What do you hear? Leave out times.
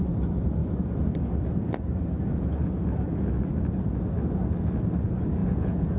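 Cabin noise of an Airbus A330-200 in its climb after takeoff: a steady, loud, low engine and airflow rumble heard from a window seat over the wing.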